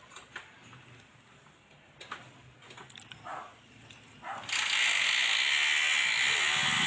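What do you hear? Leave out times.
A few faint knocks.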